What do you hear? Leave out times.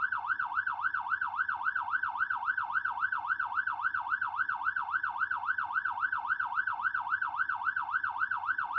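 Fire truck siren in a fast yelp.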